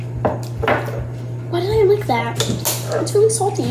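A few light knocks of a hot-sauce bottle and cups on a kitchen counter, the sharpest one nearly three seconds in. A wordless voice and a steady low hum run under them.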